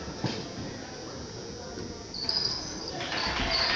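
Murmur of a crowd in a gymnasium, with a faint knock early on and a few short, high squeaks a little past halfway, typical of sneakers on a hardwood court.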